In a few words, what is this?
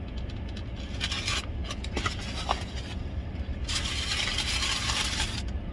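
paper wrapper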